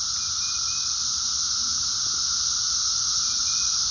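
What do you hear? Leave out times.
Chorus of Brood X 17-year periodical cicadas (Magicicada): a steady, loud, high buzzing drone over a lower steady hum.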